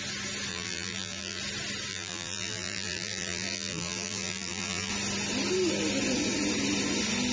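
Electric motor running steadily, a loud high-pitched whine over a low hum.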